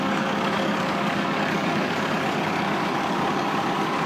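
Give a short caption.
Millat MF 385 tractor's diesel engine running steadily at a constant speed.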